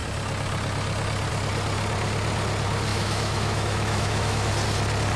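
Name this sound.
engine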